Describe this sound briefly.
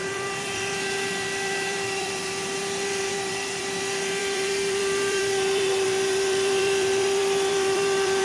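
Vacuum cleaner running steadily: a constant motor whine over a rushing hiss.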